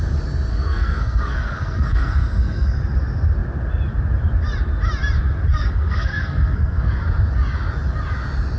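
Crows cawing in short series, with a run of about four louder caws in the middle, over a steady low rumble.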